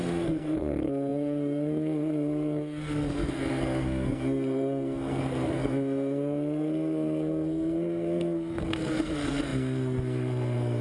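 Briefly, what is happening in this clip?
Exhaust of a VW Golf 5 GTI Edition 30's turbocharged 2.0-litre four-cylinder, running through a Friedrich Motorsport aftermarket exhaust with a 200-cell Zeller sports catalytic converter, heard right at the tailpipe while driving. The engine note rises and falls repeatedly with the throttle.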